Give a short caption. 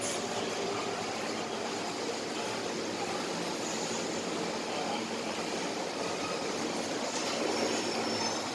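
Inside the passenger car of an MTR M-Train (Metro-Cammell EMU) in motion: steady running noise of wheels and motors.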